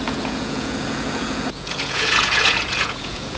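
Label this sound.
groundbait mixing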